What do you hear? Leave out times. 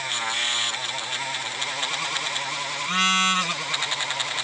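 Small handheld rotary tool with a felt polishing wheel, buffing the painted metal body of a diecast model car.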